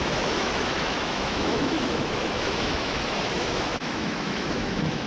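Whitewater river rapids rushing and splashing steadily as a raft runs through them.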